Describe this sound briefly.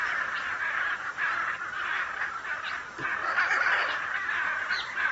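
Hyacinth macaws calling: many harsh squawks from several birds overlapping.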